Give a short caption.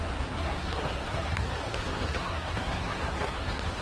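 Steady rain falling on leaves and the wet trail, with scattered sharp drop ticks, over a low rumble.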